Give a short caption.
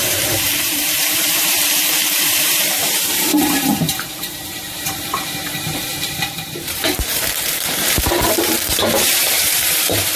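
Vegetables sizzling as they are stir-fried in a metal wok, with a spatula scraping and clicking against the pan.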